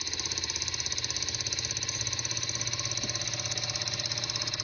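Motor of a bolt pull-test rig running steadily with a fast, even pulse, pulling a glued-in wave bolt out in tension as the load climbs.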